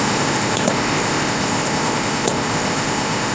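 Computer mouse button clicks, faint against near silence: a quick double click about half a second in and a single click later.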